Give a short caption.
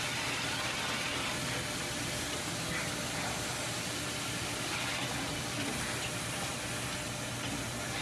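Koyo automated grinding line running.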